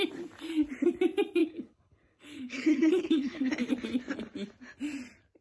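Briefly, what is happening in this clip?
A woman laughing hard in quick, pulsing bursts.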